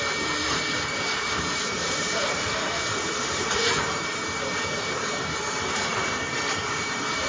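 Hand-held gas torch flame hissing steadily as it heats an aluminium alloy wheel rim to soften the metal before straightening.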